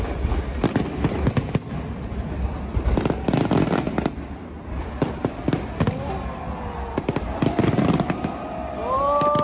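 Fireworks display going off: a rapid, irregular series of sharp bangs and crackling bursts. Near the end a drawn-out pitched whoop rises and falls over the bangs.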